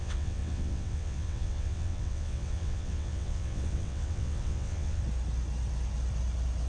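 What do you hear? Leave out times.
GM Gen V L83 5.3-litre V8 idling steadily with an even, low rumble.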